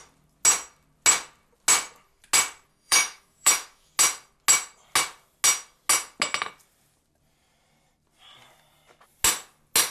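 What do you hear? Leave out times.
Hand hammer striking red-hot steel on an anvil while forging a stonecutter's chisel: a few scattered knocks.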